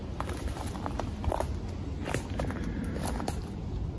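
Footsteps through dry leaf litter and undergrowth, with a handful of sharp, irregular cracks of twigs snapping underfoot.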